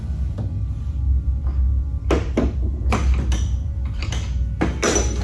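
Series of short knocks and clatters, several in quick succession midway and a louder cluster near the end, from tools being handled while searching for the right size socket, over a steady low hum.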